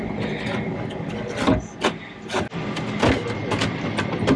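A wooden cabinet panel slides into its trim frame and is knocked into place: a brief rub, then a series of sharp wooden knocks from a couple of seconds in. A steady hum runs underneath.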